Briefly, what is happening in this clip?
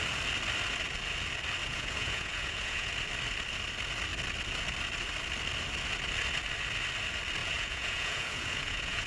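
Mercury 150 OptiMax outboard pushing a bass boat at steady high speed, a constant engine drone mixed with a heavy low rumble of wind on the microphone.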